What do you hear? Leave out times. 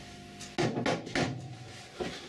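Sharp metallic clinks and knocks of steel lathe parts and tools being handled while dismantling a Colchester lathe's cross slide.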